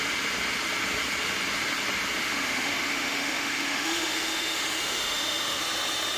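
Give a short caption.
Electric food processor blending garlic, ginger and green herbs with a little water into a wet paste.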